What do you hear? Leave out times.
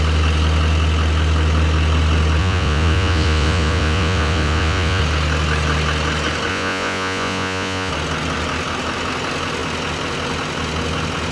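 Turbo-diesel pickup truck engine.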